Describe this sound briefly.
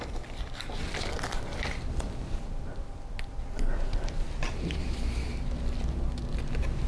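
Cardstock cutouts rustling as they are handled and pressed onto a paper card, with scattered small clicks and taps.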